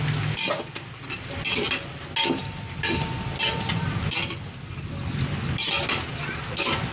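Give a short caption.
Metal spatula stirring pork, potatoes and carrots in a metal pressure cooker pot, scraping and knocking against the pot again and again, over a light sizzle of frying.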